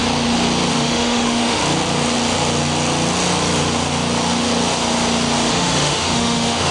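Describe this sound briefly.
Small-engined pulling tractor running at high, steady revs under load as it drags a weight-transfer sled.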